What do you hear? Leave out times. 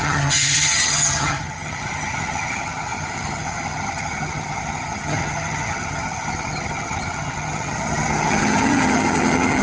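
Front-loader garbage truck with a Curotto-Can arm.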